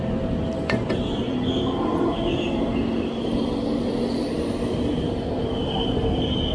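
Train running on the rails with a steady rumble; near the end its wheels begin to squeal with a steady high tone. A short sharp click sounds about half a second in.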